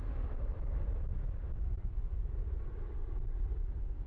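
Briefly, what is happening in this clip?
Embraer E190 jet's twin turbofan engines at take-off power as it accelerates down the runway, a continuous jet noise whose tones shift as it passes. Heavy wind buffeting on the microphone gives a constant deep rumble underneath.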